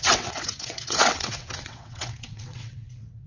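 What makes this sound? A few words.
card pack wrapper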